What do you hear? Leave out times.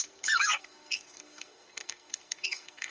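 Bolts being turned with a hex key into electromagnet mountings on a steel plate: scattered light metal clicks and ticks.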